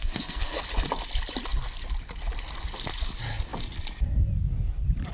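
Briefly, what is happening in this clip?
Hooked trout splashing and thrashing at the water's surface beside a rowboat, with scattered sharp knocks.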